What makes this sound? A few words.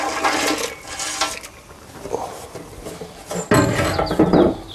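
crayfish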